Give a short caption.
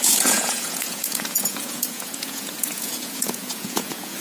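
Long metal spatula stirring a simmering mutton curry in a metal kadai, scraping and clinking irregularly against the pan.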